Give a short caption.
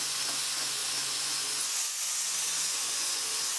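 Angle grinder running under load, its abrasive disc grinding wooden handle scales and the steel tang of a sword: a steady loud grinding hiss.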